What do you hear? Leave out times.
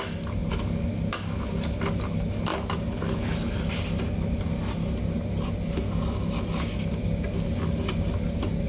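Blue plastic toy dump truck and trailer being handled: scattered light clicks and knocks of hard plastic parts over a steady background hum.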